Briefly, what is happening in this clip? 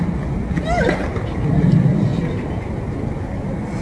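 A tennis ball bounced a few times on a hard court.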